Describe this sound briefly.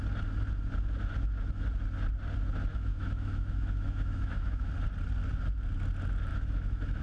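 Motorcycle riding at a steady cruising speed: the engine runs evenly under a constant low rumble of wind over the handlebar-mounted microphone.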